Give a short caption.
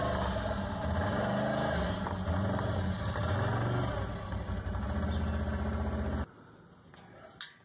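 ATV engine running and revving up and down as the four-wheeler rides through snow.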